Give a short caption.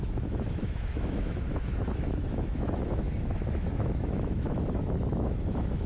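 Wind rumbling on the camera microphone while riding a bicycle.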